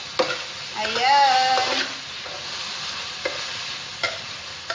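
Chicken pieces and mushrooms sizzling in a hot wok while a spatula stirs them. The spatula knocks and scrapes against the pan several times.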